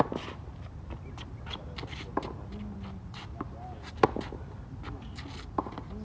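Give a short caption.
Tennis rally on a hard court.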